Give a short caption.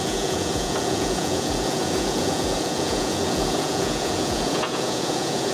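Electric motor running a homemade horizontal mortiser, its drill bit boring into a piece of wood pushed against it by hand: a steady machine noise with the grinding of the cut.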